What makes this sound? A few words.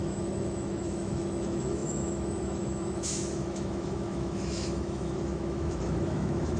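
bus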